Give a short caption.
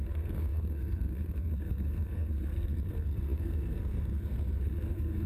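Loud, steady wind rush buffeting a stem-mounted GoPro's microphone as a road bike descends at high speed.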